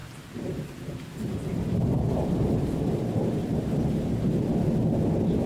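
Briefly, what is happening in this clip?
Thunder rolling.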